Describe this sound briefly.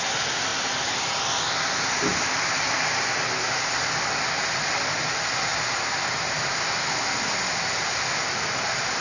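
Besan sev deep-frying in hot oil in an iron kadhai over a high gas flame: a steady sizzle that eases a little as it goes, with a few faint clicks.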